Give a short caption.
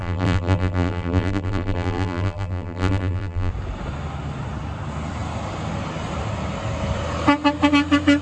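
Truck air horns.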